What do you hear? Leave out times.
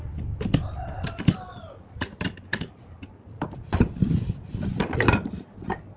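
Steel wrench clinking and clicking on a nut and bolt at the hub of a wooden wheel while the bolt is tightened, with light knocks of the wooden frame and the wrench set down on the table. The sharp clicks come irregularly.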